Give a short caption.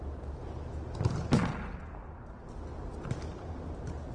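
A hard-pumped football struck with full force and slamming into a concrete wall.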